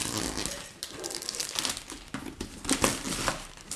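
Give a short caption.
Clear plastic shrink-wrap being cut open and pulled off a cardboard box, crinkling and rustling irregularly with a few sharp crackles.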